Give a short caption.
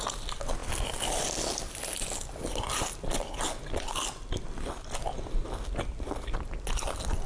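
A person biting and chewing a crisp sesame-crusted bun, its crust giving many sharp, crackly crunches one after another, heard close up through a clip-on microphone.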